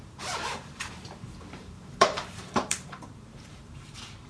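A zip rasps open in short pulls, then two sharp metallic clicks about half a second apart as a ring binder's rings are snapped open, with paper rustling as the pages are handled.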